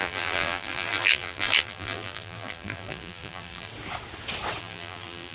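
Hoofbeats of an Appaloosa mare cantering on arena sand, soft and scattered, with two sharp knocks about a second and a half and one and a half seconds in.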